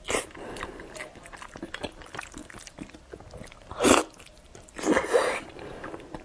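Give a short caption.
Close-up eating sounds: bites and wet chewing of glazed grilled eel and thick sauced noodles.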